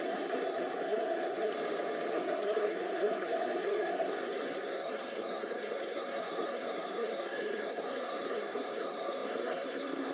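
1/14-scale RC IVECO 4x4 tipper truck running: a steady mechanical whir, getting brighter about four seconds in.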